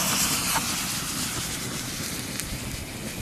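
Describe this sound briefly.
A manganese dioxide and iron oxide thermite mix reacting to make high-carbon ferromanganese.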